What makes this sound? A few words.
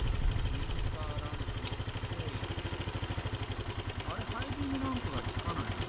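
motorcycle engine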